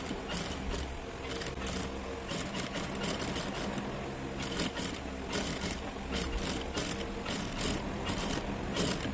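Sewing machine running steadily, sewing a row of long gathering stitches through a ruffled cotton frill, with many light clicks and rustles through it.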